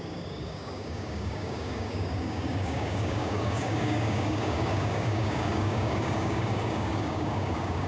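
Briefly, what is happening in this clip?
A tram passing on street rails.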